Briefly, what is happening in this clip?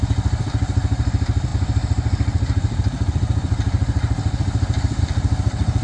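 New Holland TR86 combine harvesting soybeans: its engine runs steadily under load along with the working header and threshing machinery.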